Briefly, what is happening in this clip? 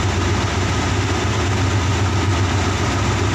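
Diesel engine of a GE-built diesel-electric locomotive running in a steady low drone as the locomotive creeps along.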